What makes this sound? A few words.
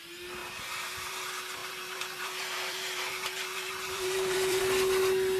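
shop vacuum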